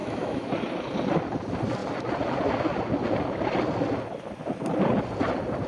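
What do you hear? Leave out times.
Wind buffeting the microphone of a camera on a moving bicycle: a loud, continuous rumble with the road and traffic noise of a city street mixed in.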